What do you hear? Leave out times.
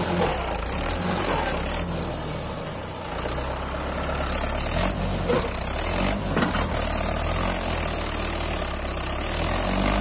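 Mahindra 575 DI tractor's four-cylinder diesel engine running steadily under heavy load as it strains to drag a loaded trolley out of soft sand, with a hiss that comes and goes throughout.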